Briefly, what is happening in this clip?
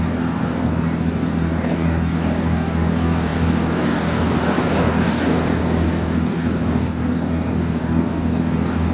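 A ship's engine drones steadily at constant speed, a low even hum, under the wash of water and wind buffeting the microphone.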